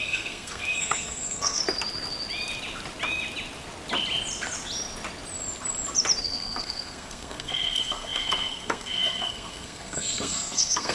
Nad Závěrkou, Praha, Czechia - Morning Rain and Birds from my Window
A dawn recording of birds and rain from my window overlooking a wooded park. The park is home to many doves, jays, magpies and numerous kinds of little birds I don’t know the names of.
Praha, Česká republika, 20 March 2020, 06:45